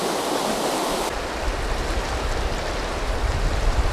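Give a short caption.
Mountain river rushing over stones, a steady wash of water noise.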